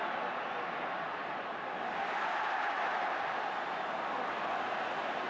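Football stadium crowd: a steady noise of many voices that swells a little about halfway through.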